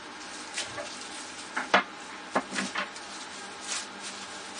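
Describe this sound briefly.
Plastic cling film crinkling and scissors snipping as the film is cut away from a steel bar, with scattered sharp clicks and clinks of metal parts handled on the bench.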